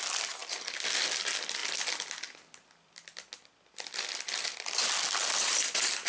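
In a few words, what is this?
plastic bag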